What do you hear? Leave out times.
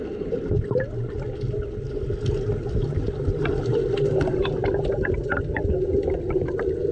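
Muffled underwater sound picked up by a camera held below the surface while snorkeling: a steady low drone with water noise, scattered clicks and a few bubbling moments.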